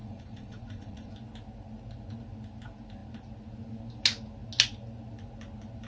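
Two sharp plastic clicks about half a second apart from a Ford flip-key remote being handled, among faint small handling ticks, over a low steady hum.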